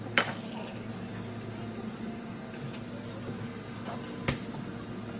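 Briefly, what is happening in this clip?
Steady low appliance hum with a few sharp clinks and knocks of kitchenware being handled.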